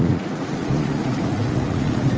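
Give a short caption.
Heavy rain pouring onto wet pavement.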